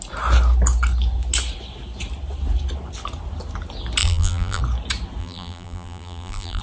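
A person biting and chewing soft gummy candies, with wet mouth clicks and smacks; the sharpest clicks come about one and a half seconds in and about four seconds in.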